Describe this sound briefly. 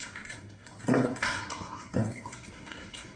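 A dog chewing and biting.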